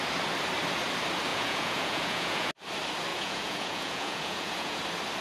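Rain falling steadily, an even hiss. It cuts out for an instant about two and a half seconds in, then carries on a little quieter.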